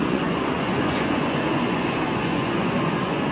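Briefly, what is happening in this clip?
Steady, loud restaurant-kitchen noise, an even rush.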